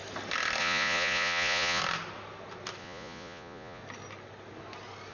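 Handheld cordless power tool run once for about a second and a half, driving in a bolt that joins the gearbox to the W12 engine, followed a moment later by one sharp metallic click.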